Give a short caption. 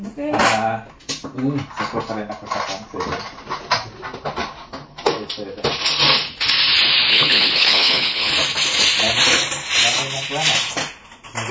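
Plastic mahjong tiles clicking as they are knocked over.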